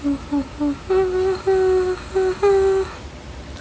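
A young woman humming a short tune with her mouth closed: three short low notes, then four longer notes a little higher, stopping about three seconds in.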